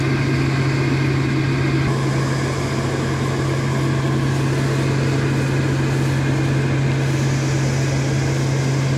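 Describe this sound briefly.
Steady hum of a running electric motor, such as an air blower, with a strong low drone.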